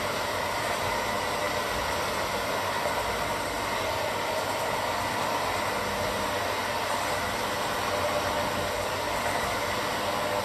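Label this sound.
hand mixer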